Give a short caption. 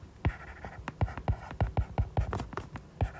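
Stylus tapping and scratching on a tablet's glass screen during handwriting.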